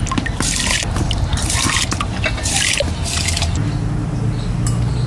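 Handfuls of washed, wet rice being scooped up and dropped into a pot of hot water: four short wet splashes with dripping over the first three and a half seconds, then only a faint low hum.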